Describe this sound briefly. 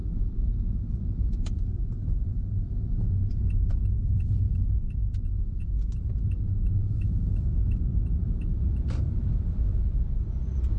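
Steady low road and engine rumble of a car driving, heard from inside the car.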